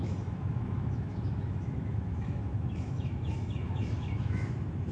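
Birds chirping in the surrounding trees, with a quick run of about six short repeated chirps about three seconds in, over a steady low rumble.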